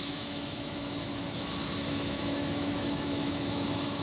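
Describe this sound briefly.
New Holland CR8.90 combine harvester working in wheat while it unloads grain through its auger into a trailer, with a New Holland T7 tractor running alongside.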